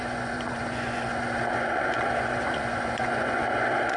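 Steady background hiss with a constant low hum, and a few faint clicks in the second half from handling the camera as it zooms in.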